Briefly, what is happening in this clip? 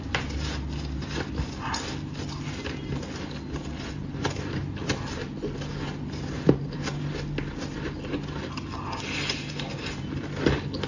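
Ice being bitten and chewed, with scattered sharp crackles and a metal spoon scraping and clinking in a steel bowl.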